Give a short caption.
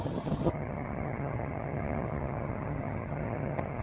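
Sea surf washing over granite rocks, with wind buffeting the microphone.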